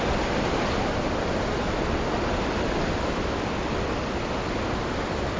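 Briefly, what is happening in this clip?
Steady rush of the Niagara River's class 6 whitewater rapids churning through the gorge, an even, unbroken water noise.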